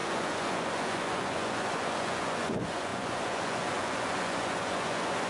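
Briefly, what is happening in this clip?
Steady rush of churned seawater alongside a departing ship, mixed with wind buffeting the microphone. A faint low hum runs underneath.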